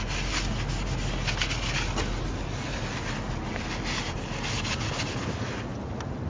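Paper towel rubbing over the plastic coolant reservoir and its cap to wipe up spilled coolant: a run of quick rubbing strokes that fades about five and a half seconds in.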